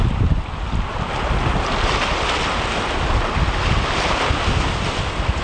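Strong wind buffeting the microphone in gusts, over choppy water washing and breaking against shoreline rocks.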